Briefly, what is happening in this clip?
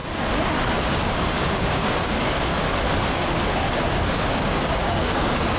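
Steady rush of a fast mountain river over rocks.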